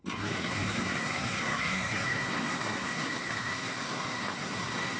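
Food processor motor switching on and running steadily with a constant whine, its blade mincing raw chicken breast.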